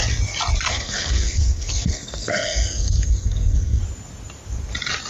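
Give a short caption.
A knife blade cutting and crunching into the tough husk of a ripe cacao pod.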